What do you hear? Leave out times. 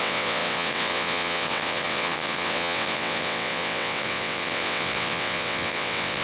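Heavy rain pouring steadily onto a paved courtyard and potted plants, an even hiss of falling water.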